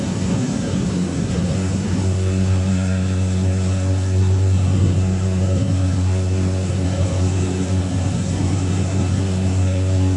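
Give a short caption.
Beechcraft 99's twin Pratt & Whitney PT6A turboprop engines and propellers droning steadily on final approach, heard from inside the cabin: a deep propeller hum over a turbine and airflow hiss, wavering slowly in places.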